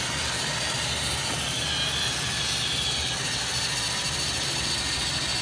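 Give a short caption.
Roomba robot vacuum running on carpet.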